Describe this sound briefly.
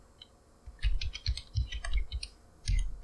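Typing on a computer keyboard.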